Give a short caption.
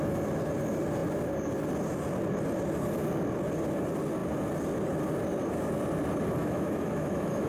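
Metro train pulling out of a station, heard from inside the car.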